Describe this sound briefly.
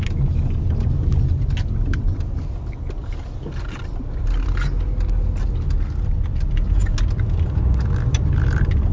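Road noise inside a moving car's cabin.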